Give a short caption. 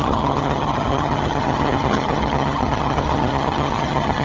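John Deere B tractor's two-cylinder engine running steadily while driving, with an even low firing beat.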